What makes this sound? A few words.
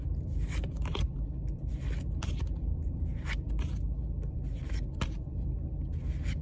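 trading cards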